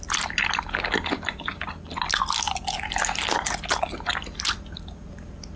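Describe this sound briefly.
Close-miked mouth sounds of eating.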